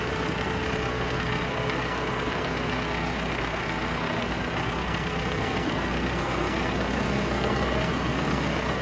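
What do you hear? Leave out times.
Truck engine idling steadily.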